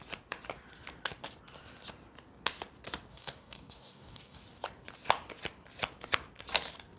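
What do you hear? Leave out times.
Tarot cards being handled and laid out on a table: a long run of irregular sharp card snaps and light taps, some coming in quick clusters.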